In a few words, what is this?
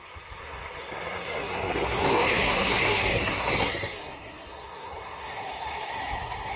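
train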